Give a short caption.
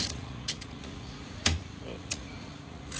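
Half-inch flex-head ratchet on a wiper-arm retaining nut, clicking in several short bursts as the handle is worked back and forth.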